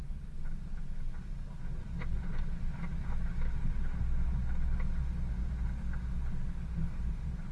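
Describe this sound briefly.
Off-road 4x4 driving slowly over a rutted dirt track: a steady low engine and drivetrain rumble, with scattered light knocks and rattles.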